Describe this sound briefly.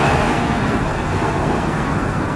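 Surf washing onto a beach.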